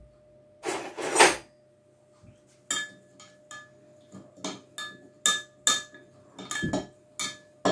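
Spoon clinking against a glass measuring jug while stirring an oil, lemon juice and garlic sauce; sharp ringing clinks a couple of times a second from about two and a half seconds in, after two short scuffs about half a second in.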